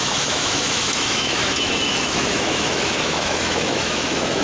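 Steady engine and road noise from many motorcycles and scooters crawling together in a traffic jam.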